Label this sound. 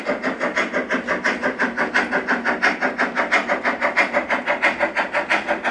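model locomotive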